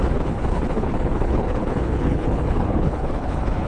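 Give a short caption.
Royal Enfield Interceptor with an 865cc big-bore parallel-twin engine, high-flow headers and mufflers, running at road speed, its engine drone mixed with wind rush on the helmet microphone.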